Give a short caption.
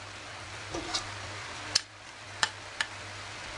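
Metal spoon stirring shredded cabbage and carrots in a wok, with a few sharp clicks and scrapes of metal on the pan over a soft frying sizzle and a steady low hum.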